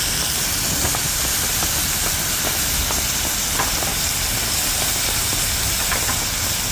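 Vegetables frying in oil in a pan over an open wood fire, a steady sizzle with a few faint clicks scattered through it.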